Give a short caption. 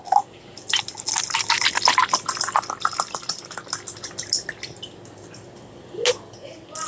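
Handling noises from a plastic water bottle and a plastic cup: scattered sharp knocks.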